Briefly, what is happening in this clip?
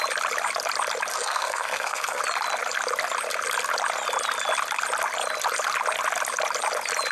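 Water pouring and trickling steadily, with short high chirps now and then.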